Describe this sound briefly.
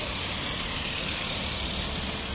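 Steady, distant jet engine noise from a Boeing 737-800's CFM56-7B turbofans as the airliner rolls along the runway: a low rumble with a high hiss.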